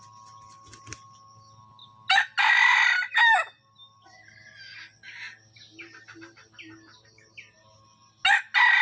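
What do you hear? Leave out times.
Red junglefowl rooster crowing.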